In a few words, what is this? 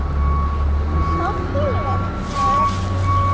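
reversing alarm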